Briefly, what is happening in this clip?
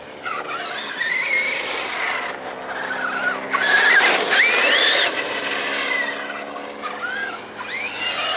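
Traxxas Stampede 4x4 VXL RC monster truck's brushless electric motor and gears whining on a 3-cell 11.1 V LiPo, sweeping up and down in pitch as the truck accelerates and slows. There are about five surges of speed, with quieter gaps between them.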